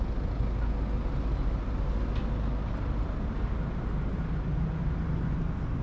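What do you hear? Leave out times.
Road traffic going by.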